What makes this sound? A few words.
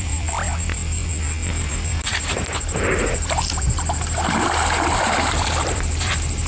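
fish splashing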